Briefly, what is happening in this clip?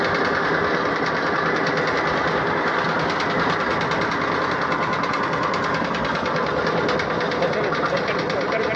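Weight-driven generator machine running loudly and steadily, a continuous mechanical clatter and drone.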